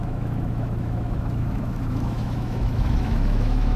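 Honda 8 hp twin-cylinder four-stroke outboard running on an aluminium boat, a steady low hum with water rushing along the hull. It grows louder about two and a half seconds in.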